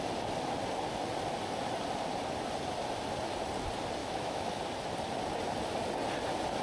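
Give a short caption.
Heavy rain pouring onto deep floodwater and onto an umbrella overhead: a loud, dense, steady hiss.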